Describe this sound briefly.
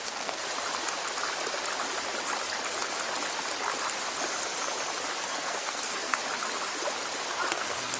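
Mountain valley stream rushing steadily over rocks.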